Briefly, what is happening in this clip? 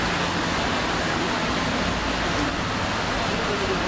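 Rain pouring down steadily in a thunderstorm: an even, continuous hiss.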